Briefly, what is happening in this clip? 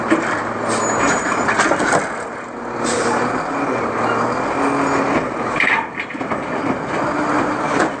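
Automated side-loader garbage truck running, its engine humming steadily under scattered metallic clanks and knocks from the body and lifting arm.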